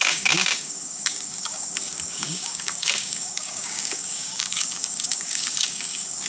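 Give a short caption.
Insects trilling steadily.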